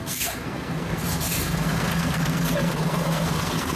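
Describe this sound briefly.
Tour bus pulling away.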